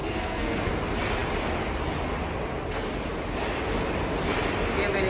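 Subway train running through the station: a loud, steady rumble with a faint high wheel squeal twice.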